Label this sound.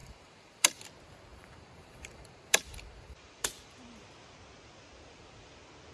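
staple gun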